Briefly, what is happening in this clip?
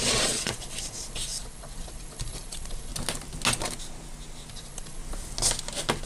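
Plastic CD jewel case being handled: scattered sharp clicks and taps as the case is opened and discs are lifted off the hub, with brief paper rustling as the lyric booklet is taken out and opened.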